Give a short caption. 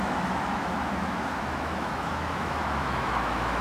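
City street traffic.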